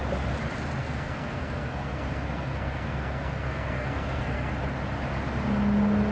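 Steady rumble of road traffic and heavy vehicle engines. A steady low droning tone comes in about five and a half seconds in, breaks off briefly, then carries on.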